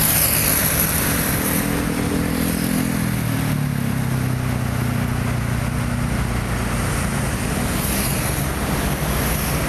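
Steady highway traffic: car engines and tyre noise. A low engine drone sinks a little in pitch between about one and a half and four and a half seconds in as a vehicle passes.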